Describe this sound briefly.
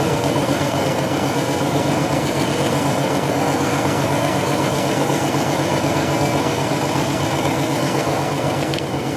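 A Zivko Edge 540 race plane's uncowled Lycoming flat-six aero engine running steadily at idle, propeller turning.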